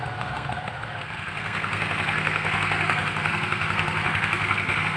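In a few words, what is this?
engine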